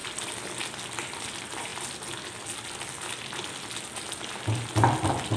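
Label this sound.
frying food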